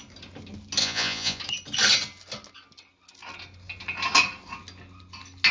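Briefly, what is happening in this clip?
Steel log chain rattling and clinking in irregular bursts as it is wrapped around a log and hooked onto a steel logging arch, with a few sharp metal chinks that ring briefly.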